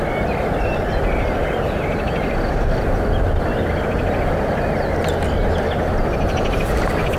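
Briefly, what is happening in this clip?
Open-air ambience.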